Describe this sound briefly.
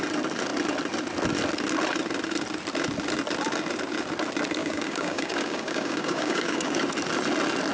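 Hard plastic tricycle wheels rolling over rough asphalt: a steady rumble with many small clicks.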